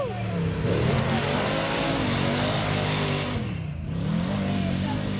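Lifted Dodge Durango mud truck's engine revving hard under load as it powers through mud, its pitch rising and falling. The revs drop briefly about three and a half seconds in, then climb again.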